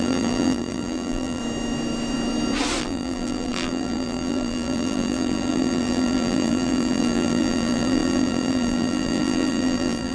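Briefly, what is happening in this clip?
Steady hum of a coal forge's air blower while steel heats in the fire.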